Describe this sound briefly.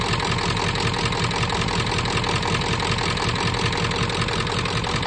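Ford 7.3 L Powerstroke turbo-diesel V8 idling steadily with an even diesel clatter, heard up close under the open hood.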